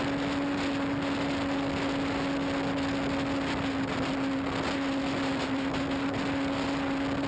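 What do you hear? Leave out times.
ParkZone Corsair RC plane's electric motor and propeller running with a steady hum, heard from on board over a heavy rush of wind on the microphone.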